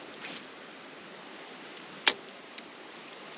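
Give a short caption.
Steady hiss of flowing river water.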